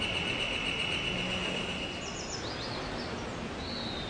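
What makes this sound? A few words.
bird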